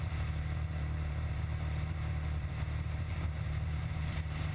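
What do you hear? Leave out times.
Honda XR650L's single-cylinder four-stroke engine and road wind, heard as a steady low drone of the bike cruising at road speed.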